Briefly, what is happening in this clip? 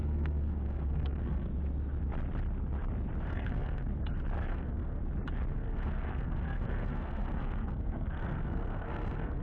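Pickup truck driving, heard from inside the cab: a steady low engine hum with road and wind noise.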